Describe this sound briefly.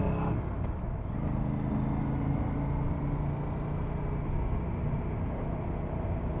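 Aprilia RS 457's parallel-twin engine under way, with wind rush.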